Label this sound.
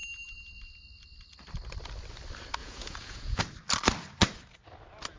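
shotgun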